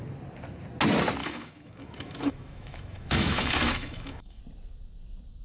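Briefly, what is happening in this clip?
An axe striking an old LG CRT computer monitor.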